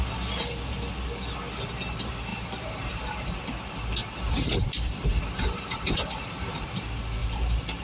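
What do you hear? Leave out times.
Engine and road noise from inside the cabin of a small vehicle driving along a rough concrete road, with frequent short rattles and knocks.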